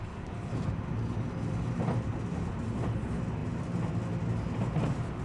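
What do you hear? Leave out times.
Electric commuter train running, heard from inside the carriage.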